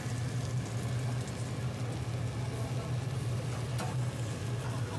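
Restaurant room noise: a steady low hum, with a single click about four seconds in.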